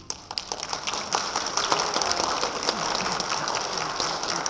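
Audience clapping. The applause starts suddenly, builds over the first second, then keeps up steadily.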